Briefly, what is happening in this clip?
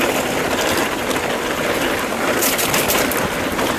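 Mountain bike rolling over a sandy dirt trail.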